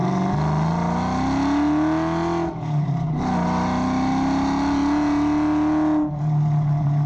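Car engine accelerating hard under load, its pitch climbing steadily. About 2.5 seconds in it breaks and drops for an upshift, then climbs again, and it drops once more near the end.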